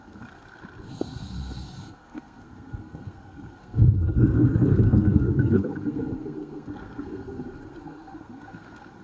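Scuba diver's regulator breathing, heard underwater: a short hissing inhale about half a second in, then a loud low rumble of exhaled bubbles for about two seconds from about three and a half seconds in, under a faint steady hum.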